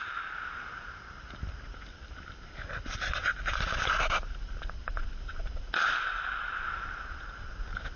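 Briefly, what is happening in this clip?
Gunshots from a competitor's firearm.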